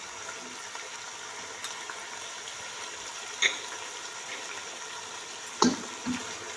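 Chicken pieces sizzling in hot oil in a nonstick pan: a steady frying hiss. Two light knocks break in, about three and a half and five and a half seconds in.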